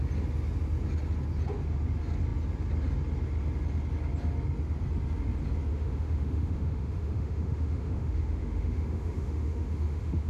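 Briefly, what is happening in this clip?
Caterpillar 320D2 hydraulic excavator's diesel engine running steadily under load while it digs soil and loads it into a dump truck, a continuous low rumble.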